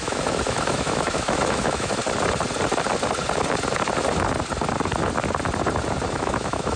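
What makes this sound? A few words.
car engine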